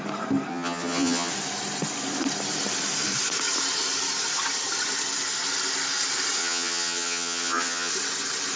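Bathroom sink tap turned on about half a second in, water running steadily into the basin, after a few sharp knocks.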